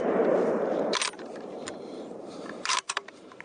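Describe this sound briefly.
A single .30-06 rifle shot.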